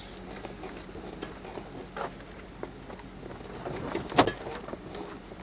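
Land Rover driving over a rough woodland track, heard from inside the cab: a steady low engine drone under the rattling and knocking of the body and fittings, with one loud bang about four seconds in.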